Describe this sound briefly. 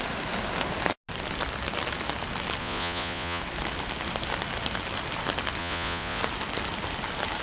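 Steady rain falling on wet ground and standing floodwater, an even hiss with many small drop clicks.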